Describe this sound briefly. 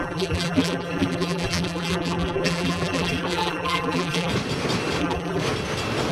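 Freight cars (boxcars, tank cars and covered hoppers) rolling past close by: a steady, loud noise of steel wheels running on the rails, with a regular clickety-clack of wheels over the rail joints.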